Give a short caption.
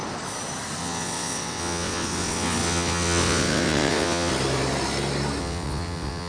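Road traffic on a busy city avenue.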